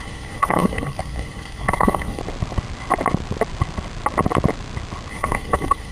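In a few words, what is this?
footsteps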